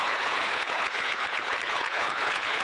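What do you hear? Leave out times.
An audience applauding: many hands clapping at once in a dense, steady patter.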